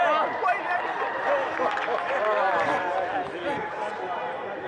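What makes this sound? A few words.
shouting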